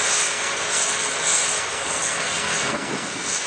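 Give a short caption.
Trackless sidewalk tractor with a 75-inch ribbon snowblower running, a steady loud engine-and-blower noise with no breaks.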